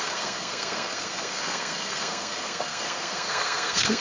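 Swimming-pool waterfall feature rushing steadily, a constant splashing hiss, loud enough to keep someone from napping. Near the end two short, sharp bursts of noise stand out above it.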